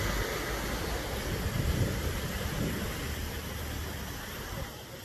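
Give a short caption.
Motor vehicles, among them a delivery lorry, driving through deep floodwater: engines running under a steady rush and splash of water thrown up by the tyres.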